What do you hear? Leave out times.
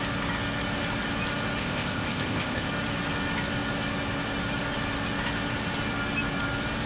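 A planter's row units running through wheat stubble, no-till planting soybeans, heard close up together with the tractor pulling it: a loud, steady mechanical rumble and rattle with a constant hum underneath.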